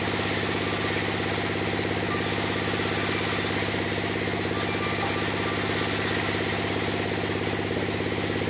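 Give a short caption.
Large sawmill bandsaw running with a steady machine hum while its blade cuts timber into beams.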